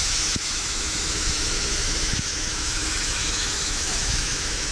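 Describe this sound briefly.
Pieces of marinated goose sizzling in a hot frying pan on a portable gas burner, a loud steady hiss.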